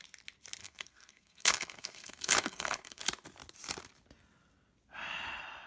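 Foil trading-card pack wrapper being torn open and crinkled by hand, in quick crackling rips, loudest between about one and two and a half seconds in. A short breathy hiss follows near the end.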